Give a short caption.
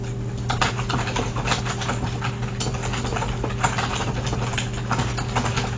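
Typing on a computer keyboard: several runs of quick clicks with short pauses between them, over a steady low electrical hum.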